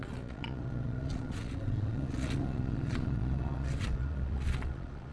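Large knife chopping cabbage on a round wooden chopping block: sharp chops at an uneven pace of roughly one a second. A steady low rumble runs underneath and swells in the middle.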